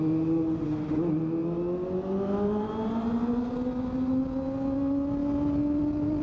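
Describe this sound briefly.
Kawasaki ZX-25R's 250 cc inline-four running at riding speed through an aftermarket Villain exhaust, its pitch slowly falling and rising with the throttle.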